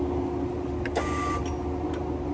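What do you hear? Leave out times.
Electric pallet jack driving a loaded pallet: a steady motor hum over a low drone.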